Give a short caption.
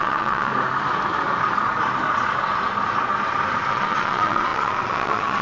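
Steady background hiss of a busy exhibition hall, even and unchanging, with no distinct events standing out.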